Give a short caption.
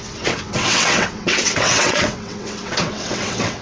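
Irregular rustling, scraping and knocking from rose stems being handled and stripped of their leaves, the loudest bursts coming in quick clusters.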